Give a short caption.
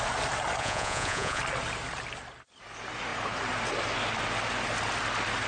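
Steady wash of moving water.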